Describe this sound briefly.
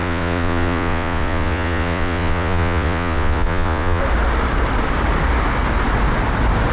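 Light road traffic on a city street: cars passing.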